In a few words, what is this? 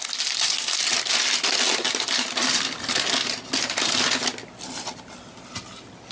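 paper wrapping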